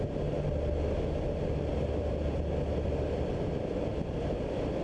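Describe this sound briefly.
Ultralight trike's engine and rear pusher propeller running steadily in cruise flight, a continuous drone mixed with wind rushing over the microphone.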